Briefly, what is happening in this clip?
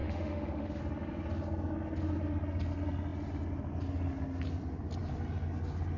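An unseen engine hums steadily, with a set of tones that slowly fall in pitch as it gradually fades away.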